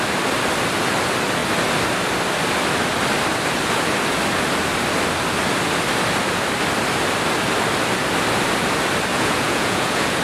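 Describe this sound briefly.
Steady, unbroken rush of water pouring over a river dam's spillway and down the rapids below.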